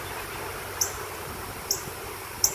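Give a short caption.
An insect, cricket-like, chirping.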